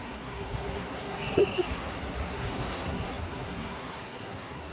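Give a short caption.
Sea washing against a rocky shore with wind buffeting the microphone, a steady rushing noise.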